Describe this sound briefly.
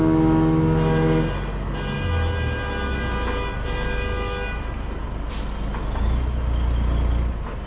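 A 1984 Peterbilt 362 cabover semi's Caterpillar diesel engine running, with a steady drone over a low rumble.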